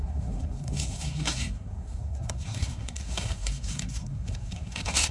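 Short rustling and scraping handling noises, a few brief bursts with the clearest near the end, over a steady low hum inside a car.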